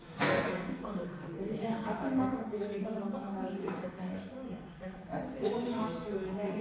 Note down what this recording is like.
Kinästhetics course, day 2, before morning lesson; the cellar souterrain room provides a peculiar reverb. "H2"